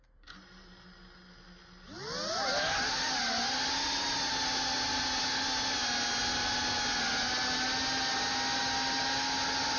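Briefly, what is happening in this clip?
GEPRC Cinelog 35 cinewoop FPV drone's motors.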